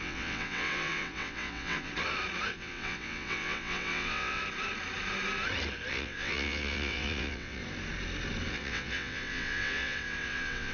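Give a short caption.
Kyosho MP9e electric 1/8-scale racing buggy's brushless motor and drivetrain whining at speed over road and wind noise.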